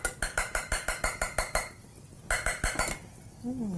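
Wire whisk beating eggs with a little hot milk mixture in a glass bowl to temper them, the wires clicking against the glass about seven times a second. A long run of strokes is followed, after a brief pause, by a shorter run.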